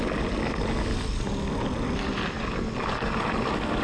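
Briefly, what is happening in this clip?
Mountain bike rolling along a dirt singletrack: a steady wind rumble on the microphone, with tyre noise and frequent short rattles from the bike over the bumps.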